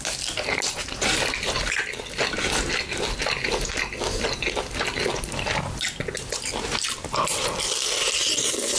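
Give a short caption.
Biting and chewing fried honey chicken drumsticks, a dense run of small clicks and smacks, a little louder in a few stretches.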